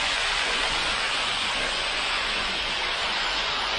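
Wet concrete sliding down a ready-mix truck's discharge chute into a foundation, a steady rushing hiss like running water.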